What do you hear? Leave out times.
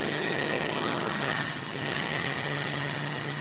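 A motor vehicle passing.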